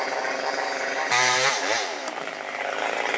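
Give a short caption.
Chainsaw engine running at high revs as it cuts through a dead coconut palm trunk, its pitch sagging and recovering as the chain bites. Later it revs up and down a few times.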